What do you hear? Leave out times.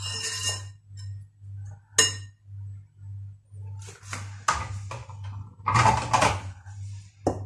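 Metal spoon clinking, tapping and scraping against a glass mixing bowl and small cups as ingredients are spooned into flour.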